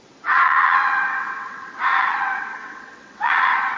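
Red fox calling: three harsh screams about a second and a half apart, each loud at the start and trailing off. It sounds like someone in pain.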